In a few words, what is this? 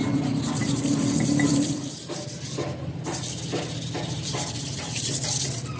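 metal scraping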